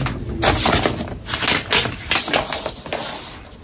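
Soft rustling and sliding of record packaging being handled: a vinyl LP drawn out of its paper inner sleeve, in a few short scrapes and rustles, the sharpest a little before two seconds in.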